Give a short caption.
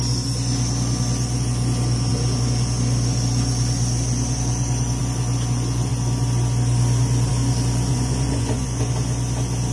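Steady low electrical hum with fan-like hiss from a running Dimension RxL clinical chemistry analyzer.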